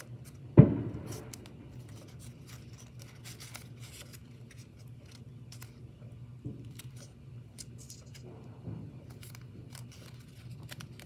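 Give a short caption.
Blue origami paper rustling and crinkling as it is folded and creased by hand, with many small clicks, over a steady low hum.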